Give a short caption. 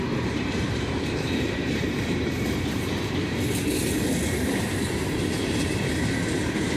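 Freight train cars rolling past at close range: a continuous rumble of steel wheels on rail with clickety-clack over the rail joints. It grows gradually louder as the train speeds up.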